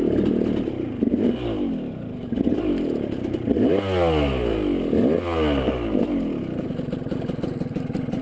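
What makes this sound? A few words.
motorcycle engine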